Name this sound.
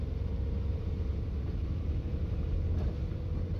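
bus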